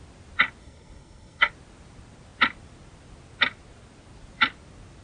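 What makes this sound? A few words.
clock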